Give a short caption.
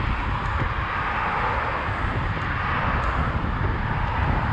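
Wind rumbling on the microphone of a bike-mounted action camera, with road traffic passing close alongside.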